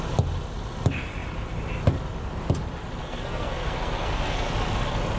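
Freightliner 122SD dump truck's diesel engine idling steadily, with five sharp knocks at irregular intervals over it.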